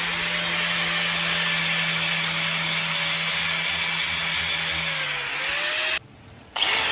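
Electric angle grinder with an abrasive sanding pad running steadily against a steel pistol slide, a constant whine over a gritty hiss. The pitch sags briefly about five and a half seconds in. The sound cuts out for half a second near the end, then the motor winds back up.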